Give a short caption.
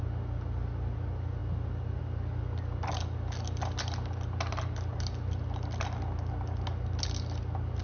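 Dry kibble rattling and clicking in the plastic tubes of a treat-tower puzzle feeder as a cat paws them round.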